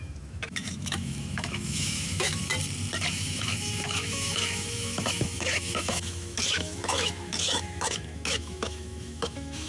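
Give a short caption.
Eel pieces and shredded ginger sizzling in a hot metal wok while a metal spatula stirs them, scraping and clacking against the pan.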